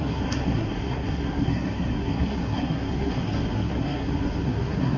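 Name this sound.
telehandler engine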